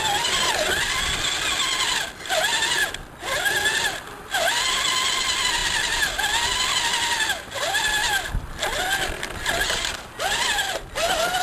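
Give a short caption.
Electric motor and gear drive of a scale RC crawler truck whining in short throttle bursts, the pitch rising and falling as it crawls through mud.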